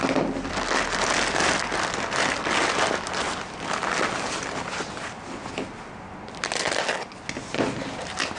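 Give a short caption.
Plastic mailing bag and foam packing wrap crinkling and rustling in irregular bursts as a parcel is opened and its contents unwrapped by hand.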